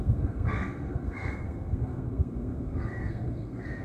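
Crows cawing: four short harsh caws, two close together about a second in and two more near the end, over a faint low background rumble.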